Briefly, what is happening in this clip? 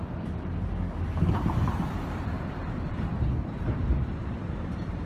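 Busy city street ambience: traffic and the chatter of passing pedestrians.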